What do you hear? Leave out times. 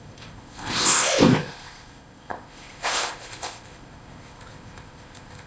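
Electric drill run in short bursts, driving screws into the joints of a flat-pack drawer.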